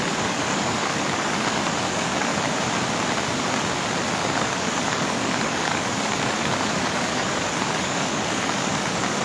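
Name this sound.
rain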